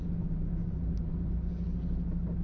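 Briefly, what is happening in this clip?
Heavy tow truck's diesel engine running as it drives, a continuous low hum whose pitch shifts a few times.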